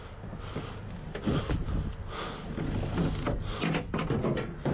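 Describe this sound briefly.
Hollow sheet-metal bangs, clunks and scrapes as a washing machine is shoved and dropped into a car trunk onto scrap metal: a string of sharp knocks and thumps.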